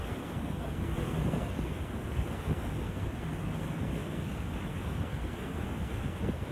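Steady churning and rushing of the wake along the hull of the paddle steamer La Suisse, with wind buffeting the microphone.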